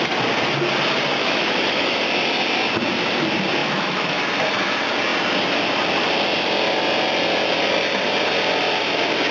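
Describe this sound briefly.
Five-gallon water-bottle washing machine running, a steady din of machinery and spraying water.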